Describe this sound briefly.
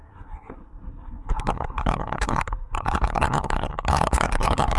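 Wind rushing over a handlebar-mounted action camera and a BMX bike's tyres rolling over a dirt track, full of rattles and knocks from the bike.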